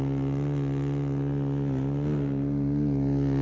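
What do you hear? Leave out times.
Snowbike engine (a dirt bike converted with a snow track kit) running steadily under load on an uphill climb.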